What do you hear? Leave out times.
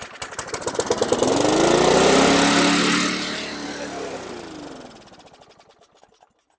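2004 Murray push mower's Briggs & Stratton engine pull-started, catching at once and running up in speed.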